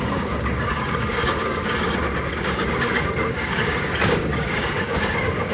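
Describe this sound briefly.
Steam traction engine running as it drives slowly past, towing a loaded passenger trailer.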